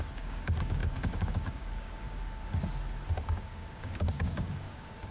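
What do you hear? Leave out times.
Typing on a computer keyboard: irregular, unhurried keystrokes.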